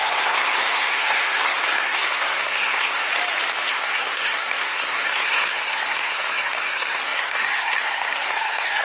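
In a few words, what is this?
applause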